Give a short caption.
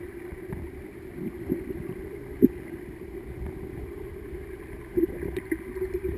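Underwater ambience picked up by a submerged camera.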